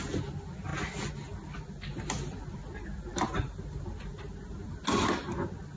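Cotton shirt fabric rustling as it is smoothed flat by hand on an ironing board, with a few light clicks, then one short sharp knock about four and a half seconds in.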